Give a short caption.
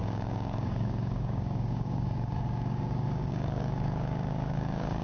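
Motorcycle engine running steadily at highway cruising speed, heard from the rider's seat with wind rush.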